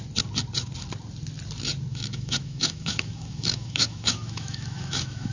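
Knife blade scraping the outer bark off a trôm (Sterculia foetida) tree trunk around a freshly drilled sap-tapping hole: a run of short, irregular scrapes and clicks, several a second. The bark is being cleaned around the hole before the sap is collected.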